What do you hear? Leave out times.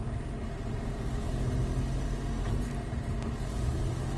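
Bobcat E42 mini excavator's diesel engine running steadily under load, with a low, continuous rumble.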